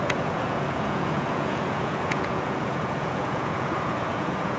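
Steady road-traffic noise, with two short clicks, one just after the start and one about two seconds later.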